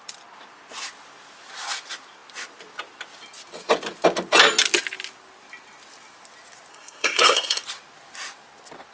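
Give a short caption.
Metallic clinks and knocks of a loosened, rusty brake rotor being handled on the wheel hub, in a few short clusters.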